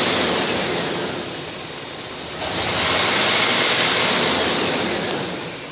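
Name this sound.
truck engine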